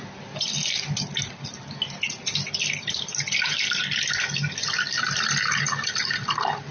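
A stream of water pouring into the stainless steel pot of an electric kettle, splashing onto a plastic egg rack. It starts about half a second in and stops near the end.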